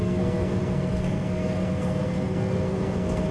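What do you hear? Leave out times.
Embraer E170's twin GE CF34-8E turbofan engines running at taxi power, heard from inside the cabin: a steady drone with a low hum and whining tones.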